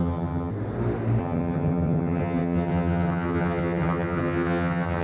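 Pit bike engine running, its note shifting and growing louder in the second half.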